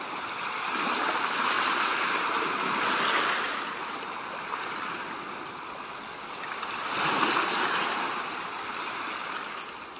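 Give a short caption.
Sea waves washing onto a beach.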